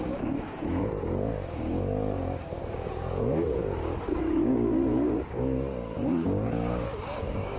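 Electric dirt bike's motor whine rising and falling in pitch as the throttle is worked, over tyre and trail noise.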